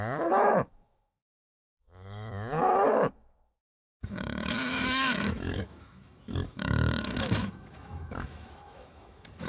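A cow mooing twice, two long calls with a silent gap between them. From about three and a half seconds in, a pig grunting in loud, rough bursts.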